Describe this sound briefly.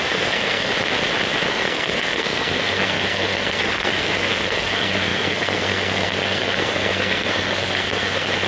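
Steady hiss and crackle of an old film transfer with no soundtrack, over a low steady hum.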